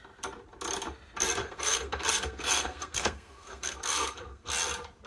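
Socket ratchet on a 22 mm socket winding up an unloaded motorcycle scissor box lift: a run of short ratcheting strokes, roughly two a second, as the scissor mechanism raises the top plate.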